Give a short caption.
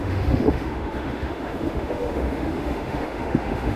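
Wind buffeting the microphone: an uneven low rumble, with a few light knocks scattered through it.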